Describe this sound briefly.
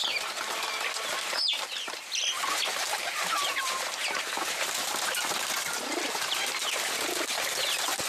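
Mixed flock of young kienyeji chickens and pigeons feeding: many short high chirps throughout.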